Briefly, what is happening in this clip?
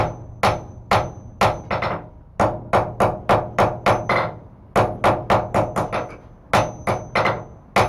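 Hand hammer striking a red-hot steel bar on an anvil, forging it to an even thickness.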